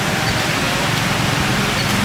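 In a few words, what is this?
ambience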